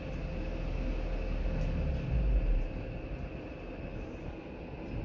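Orona 3G machine-room-less traction elevator car in motion: a low rumble with a steady high whine over it, which peaks and drops away a little after two and a half seconds in as the car comes to a stop. Near the end the car doors slide open.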